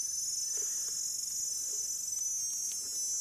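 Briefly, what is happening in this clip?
Forest insect chorus.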